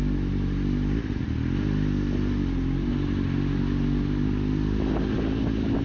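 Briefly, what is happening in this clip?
Kawasaki Z750's inline-four engine through an Akrapovic exhaust with the dB killer removed, heard from the rider's seat while riding at low, steady revs.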